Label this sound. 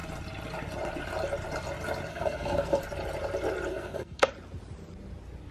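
pouring water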